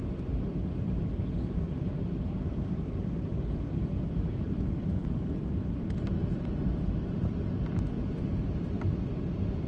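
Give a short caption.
Cabin noise inside a Boeing 737-700 taxiing: its CFM56-7 turbofan engines at low taxi power give a steady low rumble, with no build-up of thrust.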